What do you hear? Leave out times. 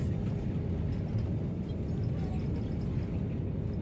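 Airliner cabin noise heard from a window seat on the landing approach: a loud, steady rumble of engines and airflow.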